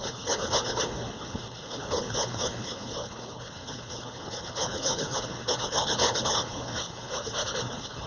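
Pencil sketching on paper: faint, quick scratchy strokes in irregular bursts, with short pauses between them.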